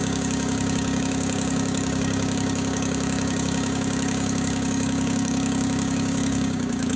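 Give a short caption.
Freshly overhauled 1968 Detroit Diesel 3-53T, a three-cylinder two-stroke turbocharged diesel, cold-started.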